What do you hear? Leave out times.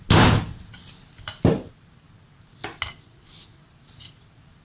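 Claw hammer striking a metal fork laid on a wooden block, flattening its tines.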